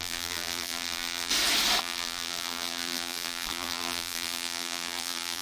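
Steady outdoor background noise, an even hiss with a low rumble, with a few faint clicks.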